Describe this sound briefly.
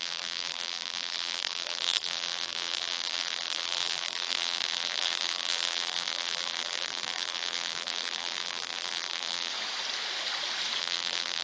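Small rocky mountain creek flowing over mossy stones.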